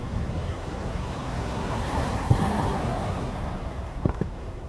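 A wave breaking and washing up the sand, swelling and fading over about two seconds, with sharp firework bangs: one at the very start and two close together about four seconds in.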